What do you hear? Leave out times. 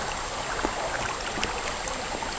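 Shallow creek water running steadily over a pebble bed.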